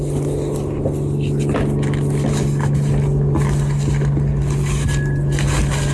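Cardboard box being handled as the packed inflatable kayak is worked out of it: a few scattered knocks and rustles, the sharpest about five seconds in, over a steady low hum.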